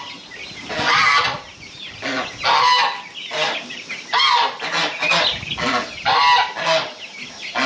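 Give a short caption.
A flock of domestic geese honking over and over, many loud calls overlapping at irregular intervals.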